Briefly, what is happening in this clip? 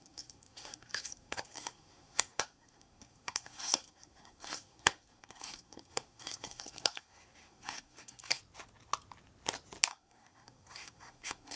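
Scissors cutting around the rim of a plastic tub lid: many irregular short snips and crunching cuts through the plastic, scattered unevenly.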